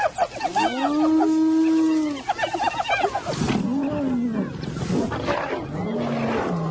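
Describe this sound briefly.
Lions and hyenas fighting.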